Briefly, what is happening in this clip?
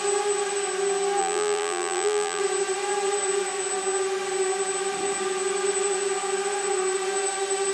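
Small quadcopter drone in flight, its motors and propellers giving a steady high whine.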